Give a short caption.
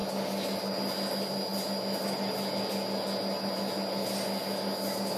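A faint, steady low hum over a soft hiss, with nothing else happening.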